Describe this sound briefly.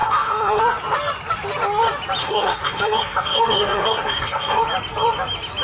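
Canada geese honking repeatedly.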